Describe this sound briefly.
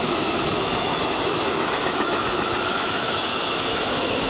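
Three-cylinder 4-6-2 Pacific steam locomotive 01 1075 running through a station at speed: a loud, steady rush of exhaust and wheels.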